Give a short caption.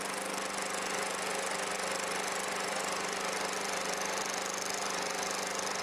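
Small engine in standard trim running steadily at a constant speed, driving a generator under a steady electrical load of about 355 watts.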